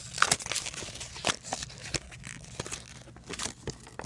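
Paper and packaging crinkling and rustling in hand, in irregular crackles, as a folded collector's checklist from a blind bag is pulled out and unfolded.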